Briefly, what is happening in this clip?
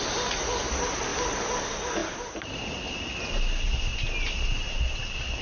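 Tropical rainforest ambience: a steady high-pitched insect drone with scattered short bird calls.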